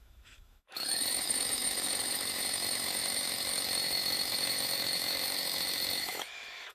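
Milwaukee battery-powered rotary hammer in hammer-drill mode, boring a 1-inch bit into a concrete block wall. It starts about half a second in, runs steadily at full speed with a high whine, and stops near the end with a brief wind-down.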